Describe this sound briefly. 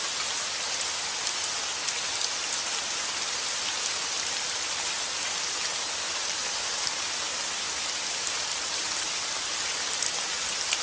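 Heavy rain falling on a window: a steady, even hiss with scattered taps of single drops.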